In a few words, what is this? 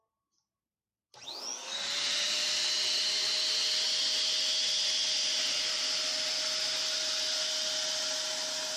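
balloon pump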